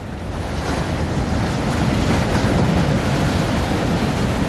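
Storm surf breaking and washing over rocks against a stone harbour wall: a steady rushing wash that swells over the first second.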